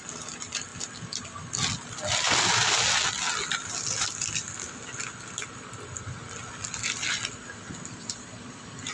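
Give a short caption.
Plastic packaging crinkling and rustling as it is handled and opened, a courier pouch and a clear plastic bag around a jersey. It comes in bursts with quieter pauses between them.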